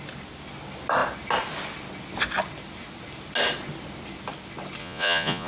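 Metal serving tongs and a ladle clinking against the crock of a slow cooker as chicken is lifted out. There are several sharp clinks, spread out, and the loudest comes about three and a half seconds in.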